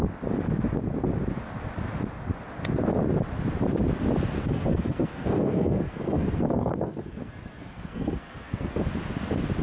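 Wind buffeting the microphone in uneven gusts, over the steady wash of small waves breaking on a sandy beach.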